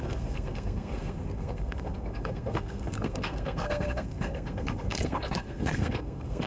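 Beagle puppy panting while it plays, with a few sharp clicks about two thirds of the way through.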